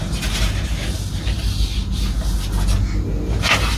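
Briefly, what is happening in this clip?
Sheets of paper rustling and crackling faintly a few times as they are handled and flipped over.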